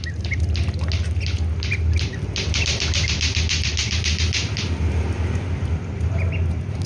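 Crested ducklings dabbling at grain on wet ground: a rapid run of wet bill clicks, about eight a second through the middle, with a couple of faint peeps in the first second, over a steady low hum.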